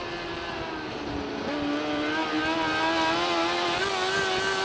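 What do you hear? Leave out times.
Mod Lite dirt-track race car's engine heard from inside the cockpit at racing speed.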